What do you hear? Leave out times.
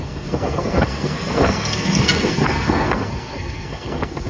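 Ford Super Duty pickup's Power Stroke diesel V8 running hard under load as it tows a stuck truck out on a strap, with wind buffeting the microphone.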